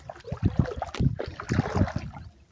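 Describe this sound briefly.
Wind gusting on the microphone in irregular buffets, with small waves lapping at the edge of a lake.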